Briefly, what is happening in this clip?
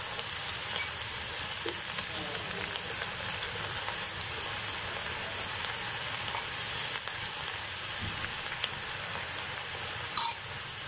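Batter-coated okra strips deep-frying in hot oil in a small kadai: a steady sizzle.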